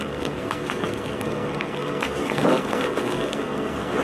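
Scissors cutting and plastic bubble wrap crinkling as a wrapped package is opened, with a few sharp clicks spread through.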